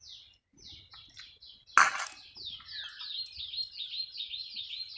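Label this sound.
steel bowl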